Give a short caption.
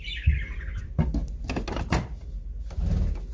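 Light clicks and knocks of a plastic toy stable and its door being handled.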